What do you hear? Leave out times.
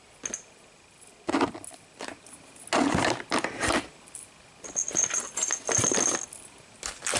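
Cat food packets, tins and cat toys being put one by one into a cardboard box: plastic and foil packaging rustling and crinkling.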